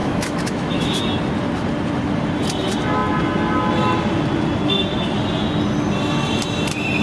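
Street traffic noise with several short vehicle horn toots, and a few sharp clicks over the top.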